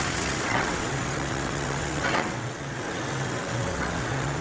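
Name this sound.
hydraulic breaker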